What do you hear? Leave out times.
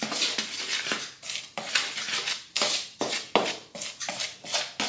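A hand mixing dry flour, cornstarch and icing sugar together in a plastic bowl.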